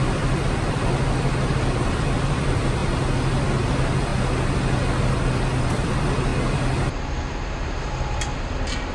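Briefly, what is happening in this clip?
Jet wash (pressure washer) spraying a bus, a steady hiss of water over the low hum of machinery.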